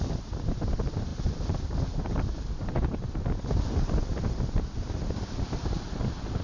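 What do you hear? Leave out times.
Strong gusty wind of a norte gale buffeting the microphone, over the rushing hiss of heavy surf breaking on a rough sea.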